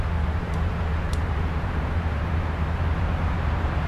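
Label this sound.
ambient noise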